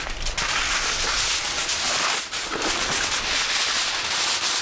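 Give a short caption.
Alcan aluminum foil being pulled from its box and crinkled as it is spread and pressed over a foil pan: a continuous, loud crackling rustle.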